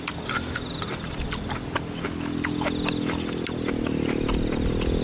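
Eating sounds: scattered small sharp clicks of a metal spoon in a clay bowl and of chewing. A steady engine hum grows louder from about two seconds in.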